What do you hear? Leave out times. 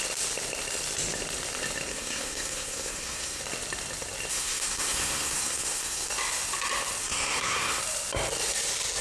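Egg frying in oil in a nonstick pan, a steady sizzle.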